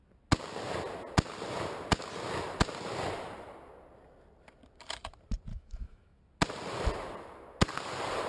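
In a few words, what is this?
shotgun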